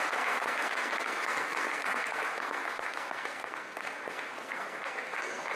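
Audience applauding, the clapping loudest at first and dying away over several seconds.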